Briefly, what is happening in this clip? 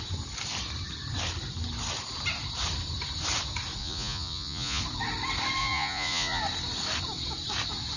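Chickens.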